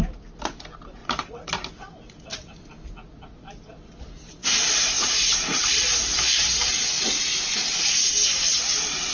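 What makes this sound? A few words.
aerosol can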